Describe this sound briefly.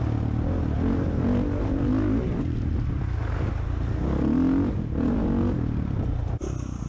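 KTM enduro motorcycle engine heard from the bike itself, revving up and down again and again as it is ridden along a muddy dirt trail.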